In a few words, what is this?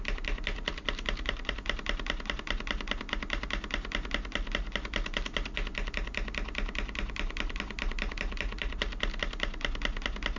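mechanical keyboard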